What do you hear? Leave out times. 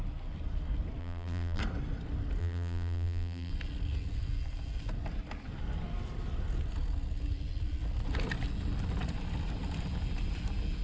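Electric mountain bike ridden fast on a dirt trail under full pedal assist.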